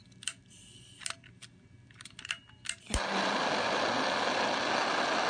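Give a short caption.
A few light clicks.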